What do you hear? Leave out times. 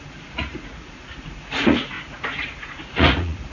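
A few separate knocks and clunks.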